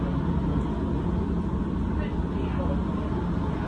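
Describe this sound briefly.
Seattle-Tacoma Airport's automated underground train running, heard from inside the car as a steady rumble with a constant hum, and faint passenger voices now and then.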